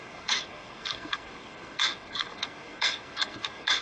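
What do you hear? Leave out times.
Airsoft gunfire.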